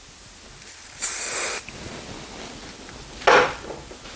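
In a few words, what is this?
hairspray can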